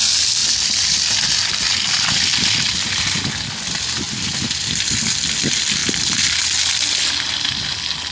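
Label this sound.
hose water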